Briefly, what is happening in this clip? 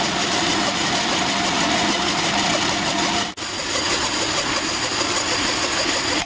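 Pillar drill running, its small drill bit cutting the tapping hole for a 4BA pinch bolt in a small metal part.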